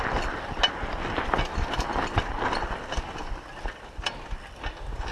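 Raleigh Ascent mountain bike ridden over a sandy dirt track: the tyres hiss through loose sand, with scattered clicks and rattles from the bike. Under it runs a low rumble of wind on the microphone.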